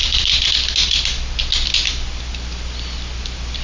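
Typing on a computer keyboard: a quick run of key clicks that thins out to a few scattered keystrokes after about two seconds.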